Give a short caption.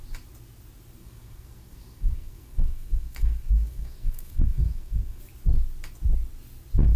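Muffled heavy thumps and bumps coming through the building from a neighbouring unit, like stomping, jumping or things dropped on the floor. A few come early.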